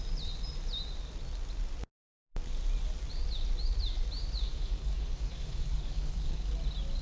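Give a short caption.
Small birds calling with short, high chirps that drop in pitch, in quick runs of several, over a steady low rumble.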